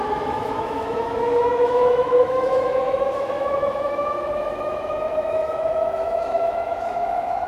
Underground on a Victoria Line tube train, London, UK - Schreech and speed; tube from KingsX to Highbury
Sitting on the tube and contemplating the sounds. This is one of the most noisy stretches in London.
8 February 2018